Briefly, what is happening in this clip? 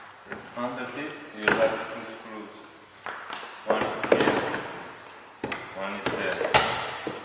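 A man's voice talking in short stretches.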